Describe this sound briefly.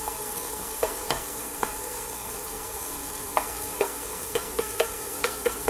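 Diced tomato, onion and jalapeño sizzling steadily in a nonstick frying pan, with a wooden spatula scraping and tapping against the pan as it stirs.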